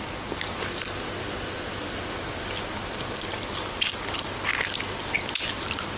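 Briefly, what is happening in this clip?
Close-miked eating sounds: people biting and chewing snack food.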